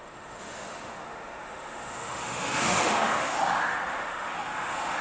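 A vehicle passing on a highway: its road and engine noise swells to a peak about three seconds in and then fades.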